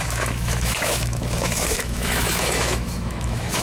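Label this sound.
tarp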